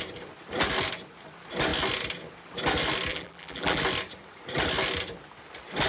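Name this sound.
metal scraping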